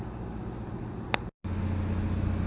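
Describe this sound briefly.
Steady low engine hum.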